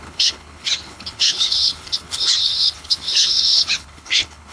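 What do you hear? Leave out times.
Snipe calling again and again.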